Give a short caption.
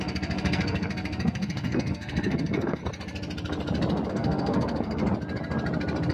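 A wooden boat's engine running steadily with a low hum, under wind and water noise.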